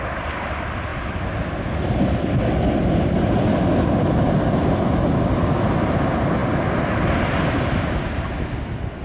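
Surf breaking and washing up the beach, the rush swelling about one and a half seconds in and easing off near the end, with wind on the microphone.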